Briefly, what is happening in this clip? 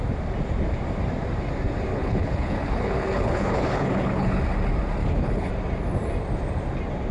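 Steady, loud city traffic heard from a moving bicycle, with a heavy low rumble of wind on the action camera's microphone.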